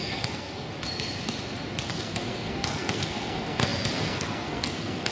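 Basketballs bouncing on a gym floor, with scattered sharp knocks and a few short high sneaker squeaks over a steady gym din.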